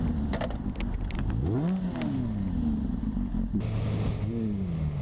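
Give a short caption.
Suzuki GSX-R 600 sport bike's inline-four engine running at speed under wind rush on the microphone, its pitch rising and falling several times as the throttle is rolled on and off. A few short knocks sound over the top.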